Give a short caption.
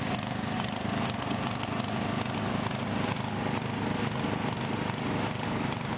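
Two Sears Craftsman lawn tractor engines running steadily at once: a 12 hp Tecumseh OHV and an 11 hp Briggs & Stratton, their sounds blending into one even, unchanging drone.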